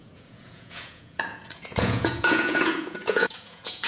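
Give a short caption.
Metal cooking pot and a serving spoon clanking and scraping against each other and the counter.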